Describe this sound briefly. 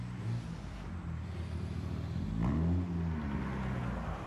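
2006 Acura TL's V6 running through a 3-inch straight-pipe exhaust that keeps the factory catalytic converters, revved in several short blips from idle.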